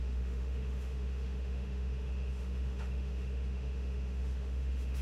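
A steady low machine hum with a faint steady whine above it, and a light click at the start.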